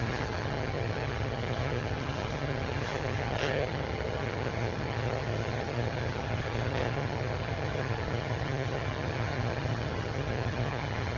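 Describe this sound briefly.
Steady low mechanical hum with a constant noisy rush, the running drone of commercial kitchen machinery, with a couple of faint clicks.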